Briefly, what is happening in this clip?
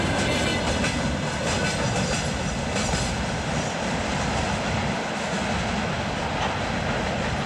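Loaded freight wagons rolling past close by: a steady rumble and clatter of steel wheels on the rails.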